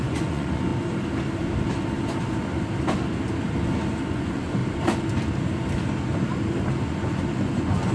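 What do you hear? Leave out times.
Cabin noise of a Boeing 787 Dreamliner taxiing: a steady rumble with a faint steady hum, and a few sharp knocks as it rolls along.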